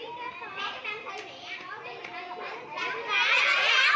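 A crowd of schoolchildren chattering and calling out all at once, many high voices overlapping; the hubbub swells louder near the end.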